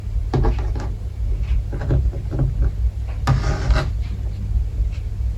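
Felt and yarn being handled and rubbed by hand as pinned felt pieces are arranged: a series of short, soft scratchy rubs, the loudest stretch about three seconds in.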